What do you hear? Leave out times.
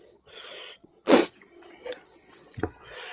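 A man eating spicy king chilli curry by hand, breathing noisily in and out through the mouth between bites, with small wet mouth clicks.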